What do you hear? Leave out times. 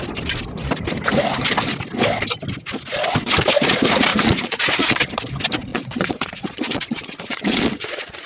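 Kitchen tap running into a stainless-steel sink while dishes and a plastic cup are rinsed by hand, with splashing and irregular clinks and knocks of the dishes.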